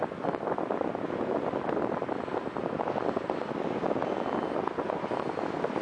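Airflow rushing over the microphone of a pole-mounted camera on a tandem paraglider in flight: a steady wind rush that flutters rapidly in level.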